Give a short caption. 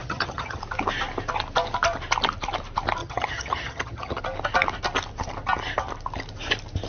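Welsh corgi licking and lapping in a stainless steel dog bowl.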